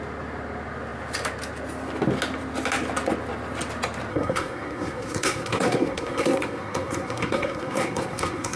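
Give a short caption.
Irregular sharp plastic clicks and snaps from an ASUS Eee PC 701SD netbook's case as its top-case clips are pried loose and the panel is lifted.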